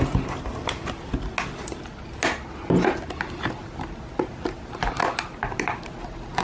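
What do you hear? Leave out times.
Plastic blister packaging being handled and cut open with a small folding pocket knife: irregular sharp clicks and taps on the plastic and card, with short bursts of rustling and crinkling.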